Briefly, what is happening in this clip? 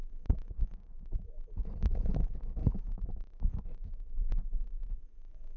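Low rumbling and thumping on a body-worn camera's microphone, typical of wind buffeting and handling, with scattered sharp knocks and a few stretches of low murmured words.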